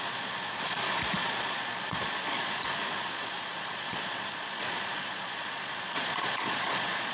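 Scattered clicks of a computer mouse and keyboard over a steady microphone hiss, with a quick cluster of several clicks near the end.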